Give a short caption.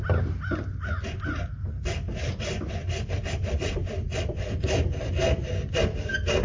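A small hacksaw cutting through the white plastic threaded fitting of a through-transom livewell pump. It begins with a few slower strokes, each giving a short squeak.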